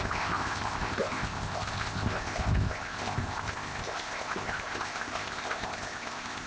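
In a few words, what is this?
river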